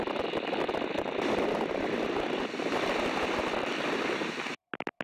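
Steady engine and slipstream noise of a de Havilland DH.82A Tiger Moth in level flight, its Gipsy Major four-cylinder inverted inline engine running at cruise and heard through the open cockpit. The sound cuts out abruptly for a moment about four and a half seconds in.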